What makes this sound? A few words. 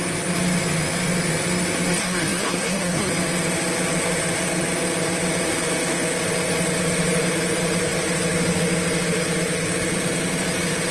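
multicopter drone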